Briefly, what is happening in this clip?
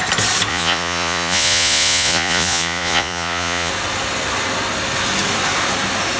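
Industrial button-sewing machine with an automatic button feeder sewing on buttons.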